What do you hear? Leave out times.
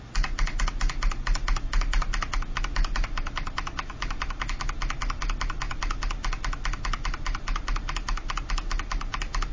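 Fast typing on a mechanical keyboard fitted with linear switches: a rapid, dense run of keystroke clacks.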